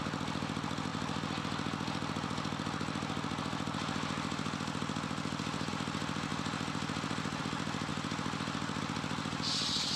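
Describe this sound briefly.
Engine-driven homemade circular saw ripping a johar log.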